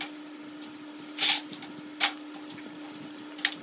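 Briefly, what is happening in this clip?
Scattered sharp clicks and knocks of an electric motor's metal housing and a hand brush handled in a stainless steel tray of cleaning liquid, over a steady low hum.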